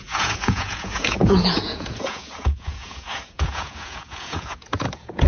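Handling noise of a phone being carried: clothes rustling, scrapes and footsteps, with scattered knocks and one louder thump near the end.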